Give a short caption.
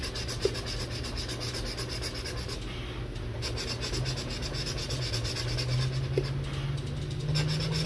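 Felt-tip marker rubbing back and forth on coloring-book paper in stretches of quick, faint strokes with short pauses between, and a few small clicks.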